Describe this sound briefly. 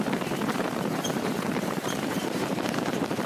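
Chenowth dune buggy driving over desert sand: its engine and the rush of wind over the microphone blend into one loud, steady noise that holds without a break.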